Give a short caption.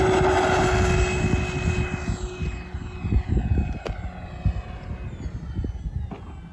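Radio-controlled foam-board model airplane in flight.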